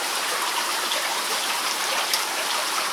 Listening to the dripping walls of mineral water evaporation tower. Night time - no constantly talking crowd inside...
Birštono savivaldybė, Kauno apskritis, Lietuva, 19 June 2022